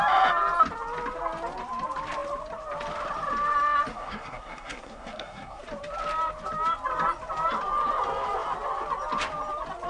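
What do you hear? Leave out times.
A flock of Lohmann Brown laying hens clucking, with many overlapping calls throughout.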